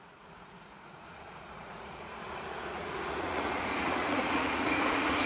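Dutch NS double-deck electric passenger train approaching and passing, its running noise growing steadily louder. A steady hum comes in as the front draws level.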